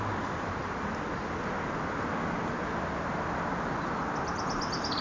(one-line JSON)
{"title": "The Oredezh river, Siversky, Leningrad oblast, RU - birds singing by the river bank", "date": "2020-05-11 15:20:00", "description": "The Oredezh river, just sunny day\nZoom H1n", "latitude": "59.35", "longitude": "30.07", "altitude": "91", "timezone": "Europe/Moscow"}